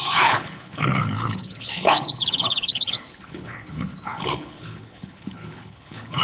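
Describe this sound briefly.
Pigs grunting and squealing: a long run of separate calls, some low grunts and some high-pitched squeals.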